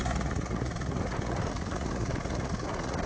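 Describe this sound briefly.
Large antique tractor engine running steadily while pulling a multi-bottom gang plow through the soil.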